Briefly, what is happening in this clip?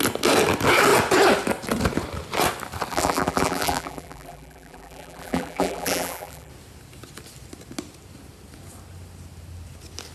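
Zipper on a vinyl pouch being pulled open.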